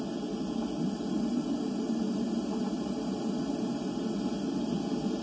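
Steady hiss and low rumble of an ocean underwater recording played back, with no distinct knocks standing out.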